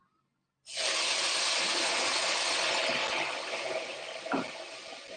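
Boiling water from an electric kettle poured into a hot pot for rice, starting suddenly with a loud sizzling hiss that fades away over several seconds. A short knock comes near the end.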